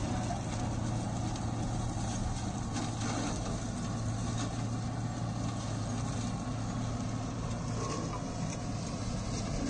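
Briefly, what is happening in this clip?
Deutz-Fahr Agrolux 80 tractor's four-cylinder diesel engine running under load, driving a PTO-powered Maschio Terminator 180 flail shredder that is chopping dry crop residue: a steady, dense mechanical din with a low engine hum.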